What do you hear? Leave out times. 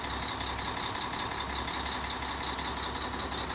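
Fire truck engine idling steadily, with a steady high whine over it.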